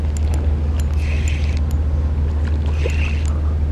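Spinning reel being wound on a bent rod, with light clicks and a soft whirr coming back every second and a half or so, over a steady low hum.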